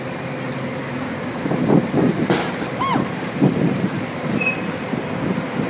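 Wind on the microphone and the low steady hum of a bus engine, heard from the open top deck of a moving sightseeing bus. Brief indistinct voices come in around the middle, with a click and a short falling chirp.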